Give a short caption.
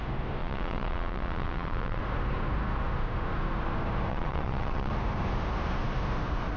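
Steady rumble of a car on the move: road and engine noise with no breaks.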